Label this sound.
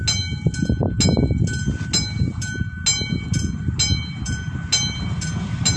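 level crossing bell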